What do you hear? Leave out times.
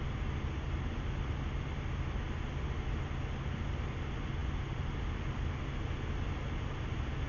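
Steady drone of a small aircraft's engine heard from inside the cabin, loud and unbroken, with a strong low rumble under a broad rushing hiss.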